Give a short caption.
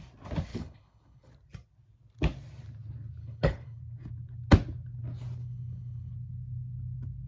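Thumps and knocks of belongings being handled and set into a plastic storage bin.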